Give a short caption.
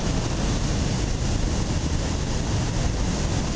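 Very rough sea in a storm surge: waves breaking and foaming up a sand beach, a loud steady roar with a deep rumble underneath.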